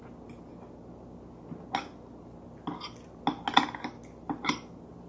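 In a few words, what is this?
fork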